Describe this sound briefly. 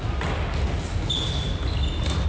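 Floorball play in a sports hall: shoes squeak briefly and high on the wooden floor, and plastic sticks and ball clack sharply several times, over a steady low rumble.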